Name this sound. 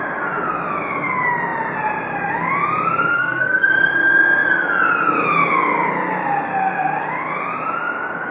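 siren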